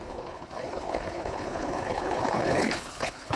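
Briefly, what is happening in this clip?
Skateboard wheels rolling on concrete, growing steadily louder as the board approaches.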